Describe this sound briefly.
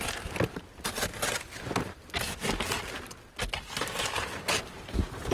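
Digging through privy fill of ash, rubble and broken glass.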